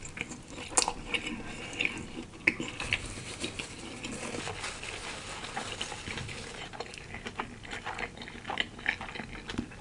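A person chewing a mouthful of crispy fried corned beef egg roll close to the microphone: scattered small crunches and wet mouth clicks, with a few louder crunches.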